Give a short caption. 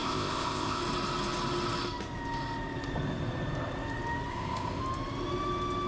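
CNC lathe turning a steel bar, with a steady motor whine over a hiss of cutting and coolant.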